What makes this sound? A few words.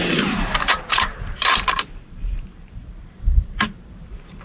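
pistol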